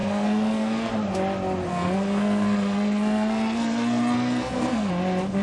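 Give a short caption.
Alfa Romeo GT 2000 Veloce's twin-cam four-cylinder engine driven hard, heard from the cockpit. Its pitch climbs steadily and falls sharply, again and again, as the revs rise and drop through the run.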